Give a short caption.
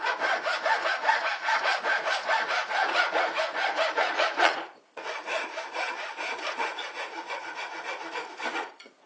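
Thin wooden dowels being cut with a hand saw.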